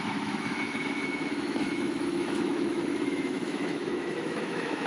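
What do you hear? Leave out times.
SM42 diesel-electric shunting locomotive passing close by with a train of tank wagons.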